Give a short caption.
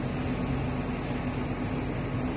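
Boat engine running steadily while underway: a low, even hum with a faint higher whine, over a steady hiss.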